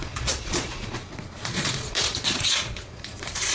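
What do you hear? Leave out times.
Adhesive protective film unwinding with a steady hiss as a hand roller applicator is pushed across a stainless steel sheet, with a brief squeak as it starts.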